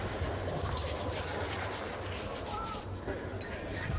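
Arena crowd applauding steadily, a dense patter of many hands clapping.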